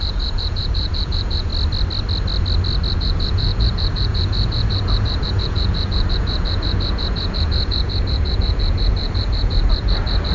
汐止公園, Xizhi Dist., New Taipei City - in the Park
Insects sounds, Frog calls, Traffic Sound
Sony PCM D50 + Soundman OKM II
New Taipei City, Taiwan, 29 June 2012